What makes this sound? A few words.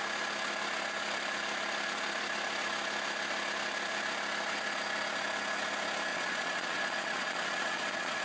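van engine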